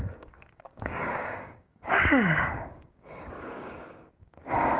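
A woman breathing deeply and audibly in and out, about one breath sound every second, catching her breath after exertion. The loudest breath, about two seconds in, is an exhale with a short falling voiced sigh in it.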